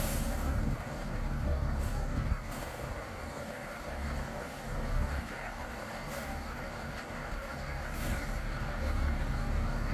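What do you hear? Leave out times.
Semi-truck's diesel engine running at low speed as the rig is manoeuvred into a parking spot.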